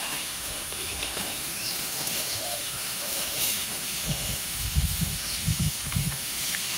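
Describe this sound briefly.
Dusk bush ambience.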